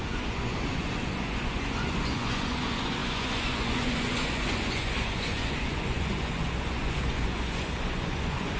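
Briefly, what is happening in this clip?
Heavy road traffic: diesel trucks and Tata dump trucks rolling slowly past at close range on a rough road, with motorcycles going by among them. The sound is a steady, dense rumble that swells a little as the nearer vehicles pass.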